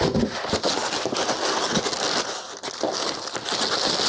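Thin clear plastic bag rustling and crinkling as hands pull it off foam packing blocks, with many small irregular crackles.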